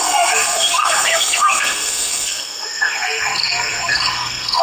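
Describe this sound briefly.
Outdoor nature soundtrack.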